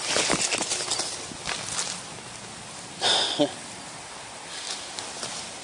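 Rustling and handling knocks as a hand-held phone is swung around, mostly in the first second, then a short spoken "yeah" about three and a half seconds in.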